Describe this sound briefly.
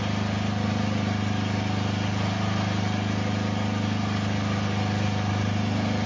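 Hydraulic power unit of a forklift solid-tyre press running steadily as the ram pushes down on a pusher cylinder to press the rim out of a 700-12 solid tyre. A loud, even, low hum that stays unchanged throughout.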